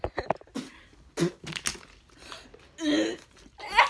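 A few quick knocks of the phone being handled, then short coughs, throat noises and wordless exclamations from someone reacting to a foul-flavoured Bean Boozled jelly bean.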